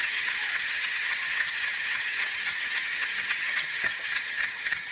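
Wheel of Fortune's prize wheel spinning, its pegs clicking rapidly past the pointer's flipper over a steady hiss of studio applause.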